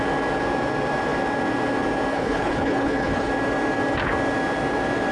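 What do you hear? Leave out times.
Steady machinery hum with a few steady whining tones from the powered-up Mazak CNC lathe and its control.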